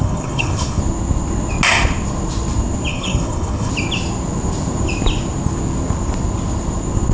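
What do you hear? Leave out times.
Young chicks cheeping: a few short high peeps.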